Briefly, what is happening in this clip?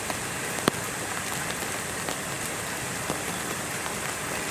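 Steady rain falling, with scattered louder drops striking close by.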